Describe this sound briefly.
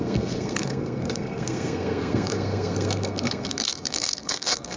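Foil trading-card pack wrapper being torn open and crinkled by hand.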